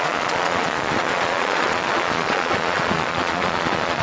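Steady rush of a mountain creek flowing over rocks.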